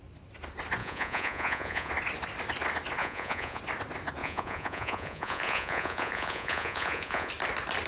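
Audience applauding: many hands clapping, starting about half a second in.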